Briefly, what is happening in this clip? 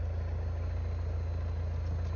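Single-engine light aircraft's piston engine and propeller running, heard from inside the cabin.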